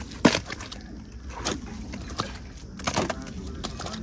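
Wet brick clay squelching and slapping as it is worked and turned over in the mud pit. The loudest is a sharp slap about half a second in, followed by a few softer wet sounds.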